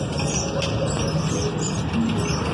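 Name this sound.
birds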